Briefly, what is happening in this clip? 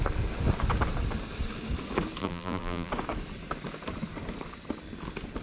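Mountain bike riding down a dirt forest trail.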